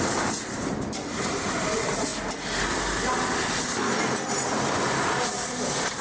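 Fiber laser cutting machine cutting 1 mm stainless steel sheet: a loud, steady hiss of gas and cutting from the head, its texture shifting every second or so as the cuts change.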